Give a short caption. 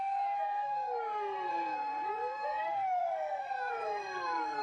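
Sirens of several Japanese emergency vehicles, ambulances and fire engines, sounding together as they drive past.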